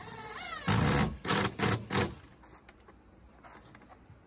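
Cordless driver driving a screw into a 2x4 wood board: the motor spins up with a rising whine, then a loud burst and three shorter bursts as the screw is driven home in pulses.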